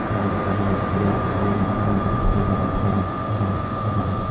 Köln, Richmondstr. / Breitestr. - rotating signpost
signpost with rotating advertising and clock on top. interesting sounds coming out of a little hole in the post. quiet street at midnight, sundday night.
Cologne, Germany, 30 January 2011